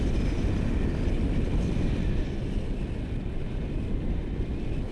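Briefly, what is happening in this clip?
Steady rush of airflow on the microphone of a pole-mounted camera during a tandem paragliding flight, strongest in the low end and rising and falling slightly.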